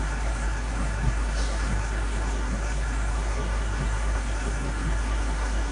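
Steady electrical mains hum from a microphone and PA sound system, with a few faint, irregular clicks.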